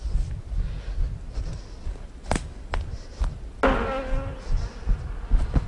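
Wind buffeting the microphone and footsteps on a leaf-littered woodland path. A few sharp clicks come between two and three and a half seconds in, and a brief pitched sound fades out about four seconds in.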